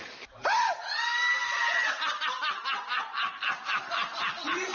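People laughing: a long drawn-out high note, then rapid snickering at about five short bursts a second.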